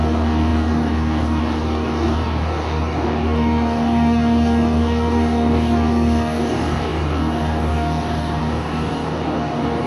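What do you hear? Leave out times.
Sennebogen 825M material handler's diesel engine running steadily while the machine works its boom and slews. The level swells slightly and eases off at times.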